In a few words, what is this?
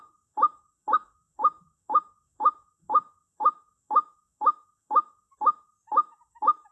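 waterhen call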